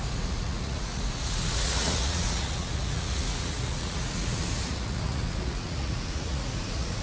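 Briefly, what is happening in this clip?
Pressure washer wand spraying a concrete sidewalk, a steady hiss over the low rumble of street traffic.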